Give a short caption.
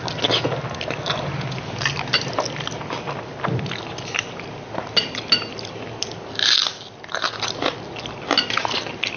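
Close-up eating sounds of a person eating rice and chicken curry by hand: wet chewing and mouth clicks, with fingers mixing rice on a steel plate. Many small sharp clicks throughout.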